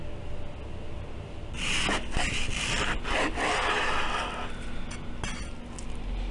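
Large kitchen knife slicing through a raw block of ostrich meat on a wooden cutting board: a few drawn, rasping cutting strokes starting about two seconds in.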